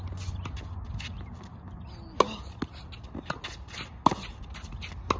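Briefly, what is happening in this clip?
Tennis ball struck by rackets in a net volley drill.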